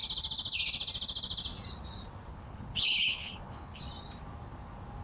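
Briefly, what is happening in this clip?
Small songbirds chirping and calling at a porch seed feeder: many short high chirps.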